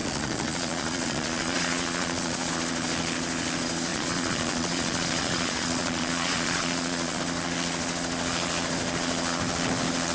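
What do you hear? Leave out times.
Bell 206 JetRanger helicopter's Allison 250 turboshaft running on the ground.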